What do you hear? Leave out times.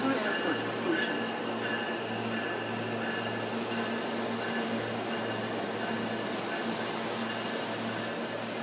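RTD A-Line electric commuter train (Hyundai Rotem Silverliner V) standing at the platform, its onboard equipment humming steadily with several constant tones.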